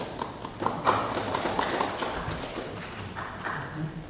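A small audience applauding. The clapping swells about a second in and then thins out.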